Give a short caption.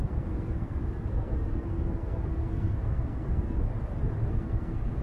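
A car driving: steady low road and engine noise, with a faint hum that comes and goes.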